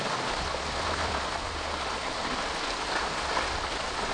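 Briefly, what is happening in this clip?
Steady rain falling, an even hiss throughout.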